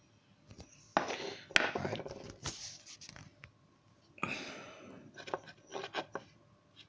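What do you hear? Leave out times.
Carved wooden handles handled and rubbed together in the hand close to the microphone: irregular rustling and scraping with a few sharp wooden clicks.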